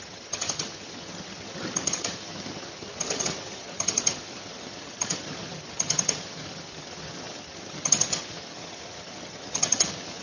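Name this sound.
computer mouse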